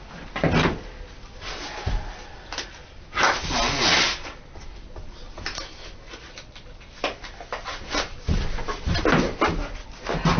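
Intermittent handling noises from hands-on work at a table: short knocks and rustling or scraping bursts. The loudest is a noisy burst about three and a half seconds in, and a cluster of knocks comes near the end.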